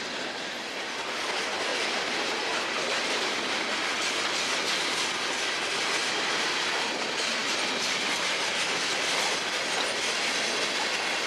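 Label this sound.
freight train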